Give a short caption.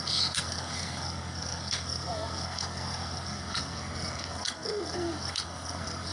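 Farrier's trimming tools working a horse's hind hoof.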